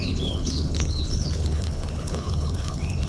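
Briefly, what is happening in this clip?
Outdoor ambience of many short, high chirping calls from small animals over a low steady hum, with scattered faint clicks.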